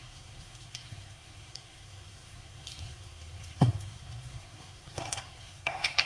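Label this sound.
boiling pot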